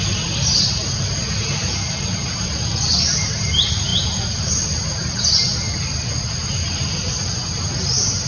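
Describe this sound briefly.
Forest ambience: a steady, high insect drone.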